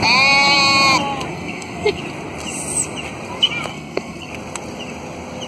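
A sheep bleats once, a loud call of about a second, right at the start.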